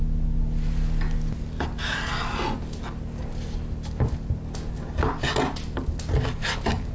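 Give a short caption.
Large kitchen knife slicing sheep's fat tail on a wooden cutting board: irregular knocks of the blade striking the board, some sharper than others, over a faint steady hum.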